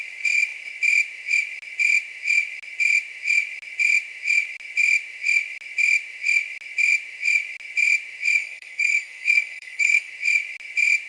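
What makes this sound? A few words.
insect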